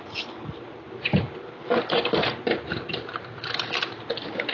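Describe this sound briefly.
Small plastic clicks, taps and rattles of a whiteboard marker being opened and topped up with ink.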